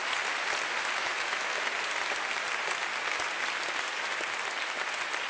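A large audience applauding: dense, steady clapping from many hands filling the hall.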